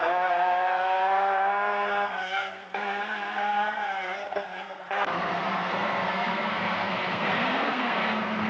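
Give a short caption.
Rally car engines revving hard as the cars drive past one after another, the pitch climbing and dropping again and again with throttle and gear changes. The sound breaks off abruptly a few times as the footage cuts from one car to the next.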